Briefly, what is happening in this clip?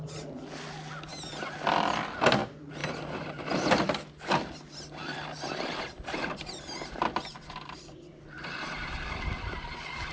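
Element Enduro Trailwalker RC crawler's electric motor and geared drivetrain whining in uneven bursts as the throttle is worked, with short knocks and scrapes from the truck crawling over rock.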